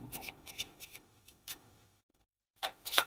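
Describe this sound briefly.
Tarot cards being shuffled by hand: faint, quick clicks and slaps in three short bursts with pauses between.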